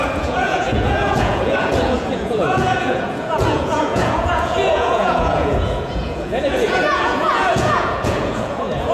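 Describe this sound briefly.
Spectators' voices calling out ringside during an amateur boxing bout, echoing in a large hall, with several thuds from the ring.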